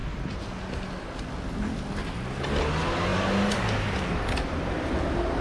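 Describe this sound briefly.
Street traffic heard from a moving bicycle: motor vehicles running and passing, their engine notes rising and falling over a steady low rumble.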